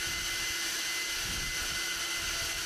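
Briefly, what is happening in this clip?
3D-printed 80 mm electric ducted fan with a six-blade propeller, driven by a Racerstar BR2207S 2500 Kv brushless motor, running up under throttle for a thrust test.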